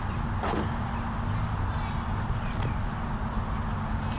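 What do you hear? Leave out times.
Steady low wind rumble on the microphone outdoors.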